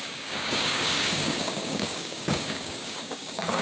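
Biodegradable packing peanuts and cardboard rustling as a hand digs through a shipping box, with a couple of sharp knocks past halfway and near the end.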